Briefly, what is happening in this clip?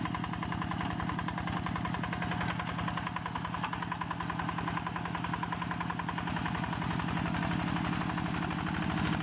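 Single-cylinder diesel engine of a Yanmar-engined G1000 two-wheel hand tractor running steadily under load as it works soft, wet paddy soil, with rapid, even firing pulses.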